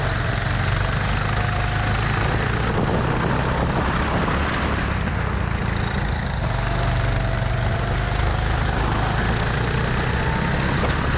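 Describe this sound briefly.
Kart engine heard onboard at racing speed, its revs climbing again and again as it accelerates out of corners and dropping as it backs off, over a steady rush of noise.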